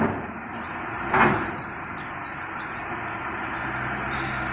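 Heavy diesel machinery running at a distance: a steady low engine drone that grows a little stronger near the end, with two short hissing bursts about a second apart near the start.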